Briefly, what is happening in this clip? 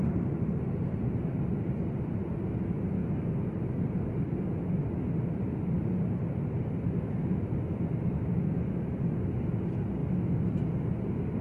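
Cabin noise of a jet airliner in cruise flight: a steady, low rush of engine and airflow noise that does not change.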